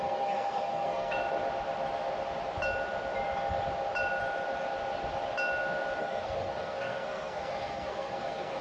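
Wind chimes ringing: several lower tones hum on steadily, while a higher chime is struck about every second and a half and rings out, fading after each strike.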